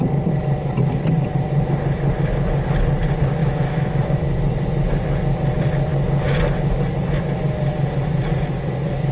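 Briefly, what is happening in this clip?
2011 Subaru WRX's turbocharged flat-four engine idling steadily.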